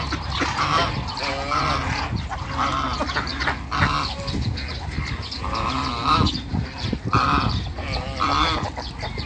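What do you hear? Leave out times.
A mixed flock of domestic ducks and geese calling.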